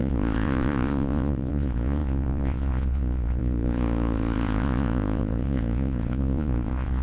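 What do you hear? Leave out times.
Dirt bike engine running as the bike is ridden, its revs rising and falling again and again with the throttle.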